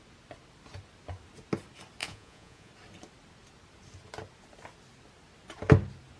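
Hands handling a cardboard watch box on a wooden table: scattered light clicks and taps of fingers and pull tabs on the card, with one louder knock about five and a half seconds in as the box is turned over.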